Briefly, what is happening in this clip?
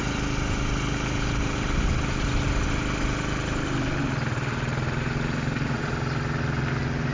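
An engine runs steadily with a low hum.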